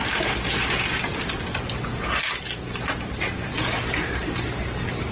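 Paper taco wrapper crinkling, then a loud crunch about two and a half seconds in as a hard-shell taco is bitten, followed by scattered crunches of chewing.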